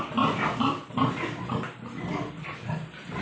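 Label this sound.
pig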